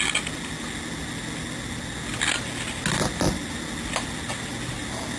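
Handling noise from working on an e-bike motor controller: a few short clicks and knocks, the loudest a quick cluster about two and a half seconds in, over a steady low background hum.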